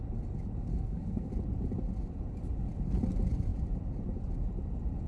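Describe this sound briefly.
Steady road noise inside a van's cabin while driving on a bumpy, sand-covered road.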